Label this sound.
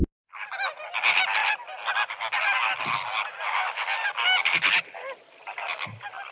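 flamingo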